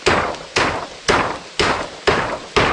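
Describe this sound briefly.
A hand tool striking wood over and over.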